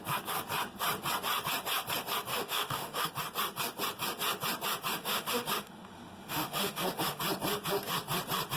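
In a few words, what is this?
handsaw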